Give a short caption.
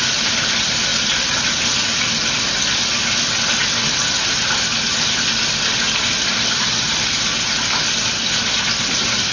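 Battered chicken wings frying in hot oil in a deep fryer: a steady sizzling hiss, with a couple of faint ticks.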